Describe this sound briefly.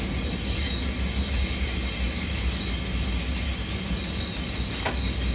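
MÁV V63 electric locomotive under way, heard from its driver's cab.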